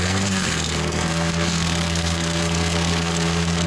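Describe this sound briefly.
Brush cutter engine running steadily at high speed while its metal blade cuts through grass and weeds.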